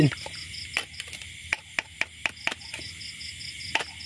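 Crickets chirping in a steady, rapid pulsed trill, with a run of sharp clicks and snaps close by in the first three seconds as a set hook line is handled among grass stalks.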